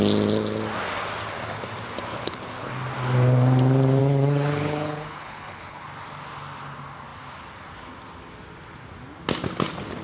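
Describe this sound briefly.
Several modified cars accelerating hard away one after another, their engines revving up and dropping back with each gear change.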